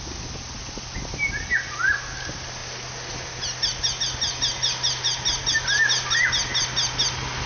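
Nightingale singing: slurred whistled notes about one and a half seconds in and again about five and a half seconds in, with a fast run of repeated high notes, about five a second, lasting nearly four seconds between them. A steady low hum runs underneath.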